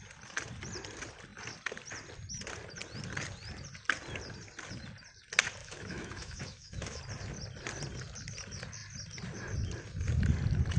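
Small birds chirping, many quick high chirps one after another, faint. Footsteps on pavement click every second or so, and a low rumble of wind on the microphone rises near the end.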